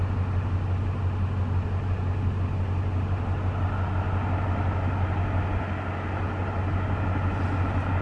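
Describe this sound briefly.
An engine runs steadily with a strong low hum.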